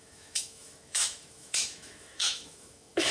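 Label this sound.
slime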